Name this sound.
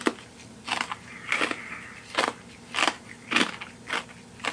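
chewing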